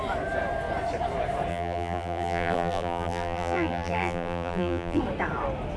Sinsing, Kaohsiung - Take the MRT
苓雅區 (Lingya), 高雄市 (Kaohsiung City), 中華民國, 1 February 2012, 12:20